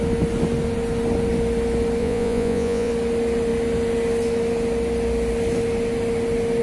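Large crawler crane running: a low engine rumble with a steady high whine over it, which stops near the end.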